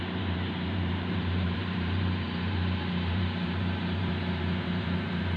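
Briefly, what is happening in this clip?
A fishing boat's engine running steadily at sea: a loud, even, deep drone.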